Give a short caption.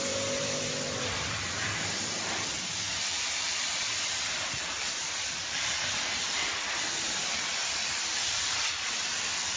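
Electric steam cleaner's wand jetting steam onto a car body: a loud, steady hiss.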